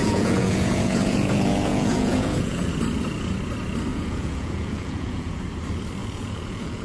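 A motor vehicle drives past close by on a wet highway. Its engine note is loud at first and fades out about two and a half seconds in, leaving a steady hiss of heavy rain and tyre spray.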